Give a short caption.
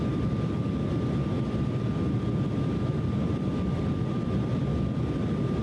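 Steady cabin noise inside an Embraer E170 airliner in flight: the low rush of airflow and the GE CF34-8E turbofan engines, with a thin steady whine above it.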